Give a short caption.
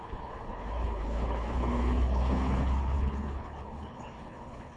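A car passing close by the moving bicycle.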